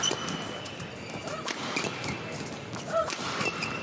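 Badminton rackets striking a feather shuttlecock in a doubles rally: sharp cracks every second or so, with short high squeaks of shoes on the court and a steady hum of arena crowd behind.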